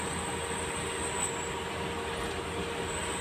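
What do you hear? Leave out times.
Isuzu Elf light truck's diesel engine and road noise droning inside the cab while cruising at highway speed, with a steady whine over the drone.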